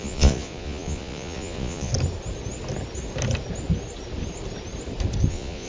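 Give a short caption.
Small songbirds calling in quick series of short high chirps, with sharp taps and knocks as birds land on and peck at the wooden feeder platform, over a steady low rumble.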